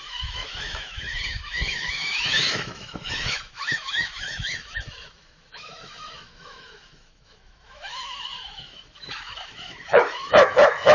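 Dogs yipping and whining excitedly, high-pitched calls with a rising glide, then a quick run of about five loud barks near the end.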